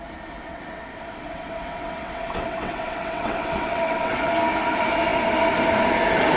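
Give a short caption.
Electric-hauled container freight train passing on the mainline.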